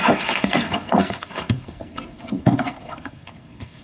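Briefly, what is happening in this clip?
Cardboard and plastic toy packaging being handled while a boxed toy set is unboxed.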